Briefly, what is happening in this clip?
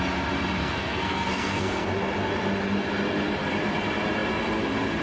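Class 67 diesel locomotive, with its two-stroke V12 engine, pulling a train away past the platform.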